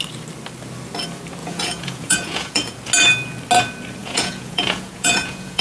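Metal spoon clinking and scraping against a ceramic bowl while eating: about ten irregular clinks, several with a short ringing tone.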